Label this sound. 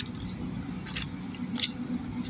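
footsteps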